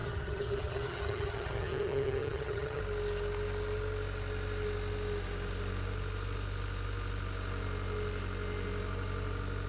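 A vehicle engine running steadily, a low hum with a steady whine above it that fades about halfway through.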